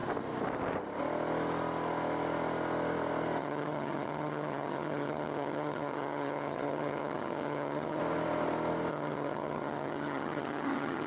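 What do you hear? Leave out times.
ATV engine running at a steady, even pitch as the quad ploughs through standing water, with water spraying off the wheels.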